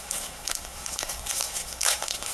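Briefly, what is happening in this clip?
Foil trading-card booster pack crinkling and cards being handled: scattered short rustles and clicks.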